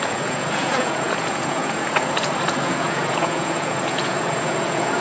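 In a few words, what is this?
insect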